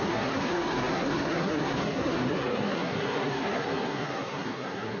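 Surf breaking and washing up the beach: a steady rush of waves that swells a little midway and eases slightly toward the end.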